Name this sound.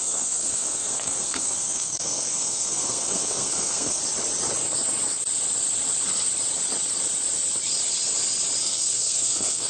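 cicada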